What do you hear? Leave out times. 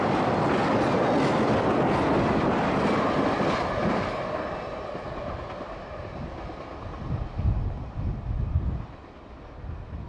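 Norfolk Southern freight train passing at speed, its wheels clattering over the rail joints.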